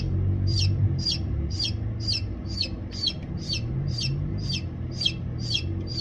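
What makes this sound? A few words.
chick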